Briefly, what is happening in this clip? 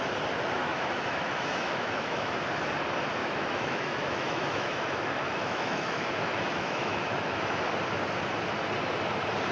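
Airliner engines running.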